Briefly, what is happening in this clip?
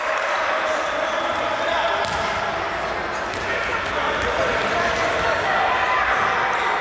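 Futsal players and a coach shouting indistinctly in an echoing sports hall. The ball is kicked and bounces on the hard court floor, with sharp thuds.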